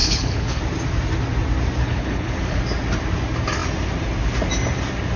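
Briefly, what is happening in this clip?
Steady low hum of indoor shooting range machinery, with a few faint clicks.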